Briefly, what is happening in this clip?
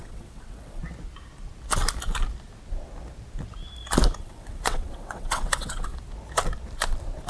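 Sharp, irregular clicks and taps, more than a dozen scattered through, from rod-and-reel work while an artificial lure is twitched and retrieved across the water.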